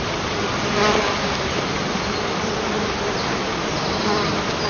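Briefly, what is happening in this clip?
Flying insects buzzing.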